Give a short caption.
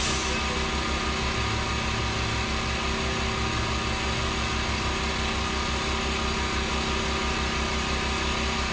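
Kenworth T800's Caterpillar C15 diesel idling as the tractor backs up slowly.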